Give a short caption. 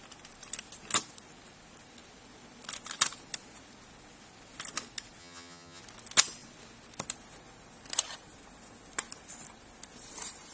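Plastic cassette case and Panasonic RQ-A270 radio cassette recorder being handled.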